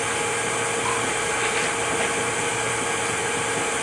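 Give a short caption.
Steady room tone: an even hiss with a constant low hum, like a fan or ventilation running, unchanged throughout.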